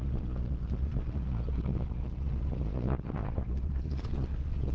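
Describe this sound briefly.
Mountain bike riding down a dirt trail at speed: steady wind rushing over the microphone mixed with tyres rolling on dirt, and frequent short knocks and rattles as the bike goes over bumps.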